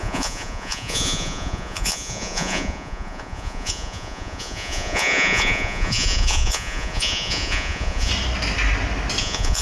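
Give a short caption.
Used engine bearing shells and spark plugs being handled on a metal bench, clinking and knocking against each other and the bench in many short, irregular strikes. A low rumble comes and goes beneath them.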